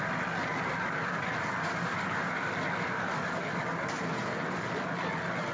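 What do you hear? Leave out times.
Building-site noise at a concrete pour: a steady, loud mechanical drone with the bustle of a large work crew and a few brief clinks of tools and pans.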